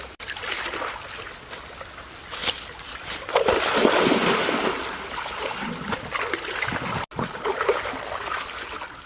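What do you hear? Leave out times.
Shallow stream water splashing and trickling around people wading and working in it.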